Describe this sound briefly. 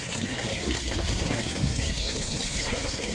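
Water trickling and splashing steadily, with a few light knocks.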